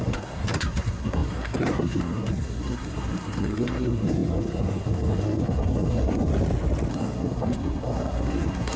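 Wind rumbling on the microphone, with a few short knocks about a half and one and a half seconds in, while crab-trap rope is hauled in over an electric pot puller's capstan.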